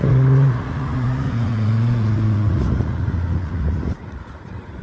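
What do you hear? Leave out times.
Chevrolet Corvette C7's V8 engine running and being revved repeatedly, with several rising revs, a few sharp blips and a steady low drone between them.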